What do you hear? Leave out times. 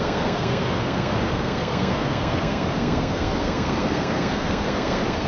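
Small waterfall splashing steadily into its plunge pool: a constant rushing hiss of falling water.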